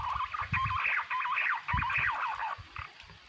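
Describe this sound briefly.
A bird calls with a few rising whistled glides.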